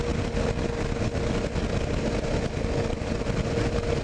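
Kawasaki KLR 650 single-cylinder motorcycle engine running at a steady cruise, mixed with heavy wind rush on a helmet-mounted camera, and a steady mid-pitched hum.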